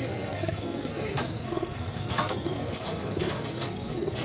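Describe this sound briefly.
A dove cooing in soft low notes, repeated through the stretch. Underneath runs a steady high-pitched tone, with a few faint clicks.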